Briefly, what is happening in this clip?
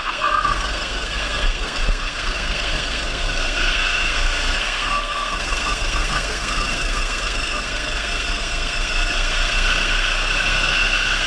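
Go-kart engine running at racing speed, heard onboard through a helmet-mounted action camera as a steady high-pitched drone over wind rush. The note shifts briefly a few times as the kart goes through corners.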